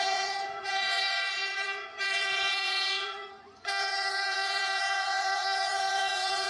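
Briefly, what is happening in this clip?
GE WDG4G diesel locomotive sounding its horn: two short blasts.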